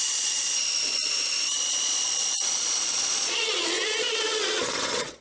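A Makita cordless impact driver drives screws into plywood. It gives a steady high whine, which changes to a lower, wavering rattle about three and a half seconds in, then stops.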